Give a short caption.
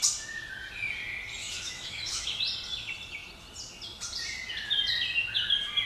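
Woodland songbirds singing and chirping over one another in a dense spring chorus.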